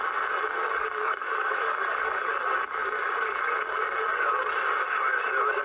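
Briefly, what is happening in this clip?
Distant stations' voices received on a Uniden Bearcat 980SSB CB radio tuned to channel 38 lower sideband (27.385 MHz), coming through its speaker thin and band-limited, with several voices overlapping over steady static.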